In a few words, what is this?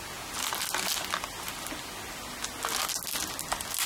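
plastic wrap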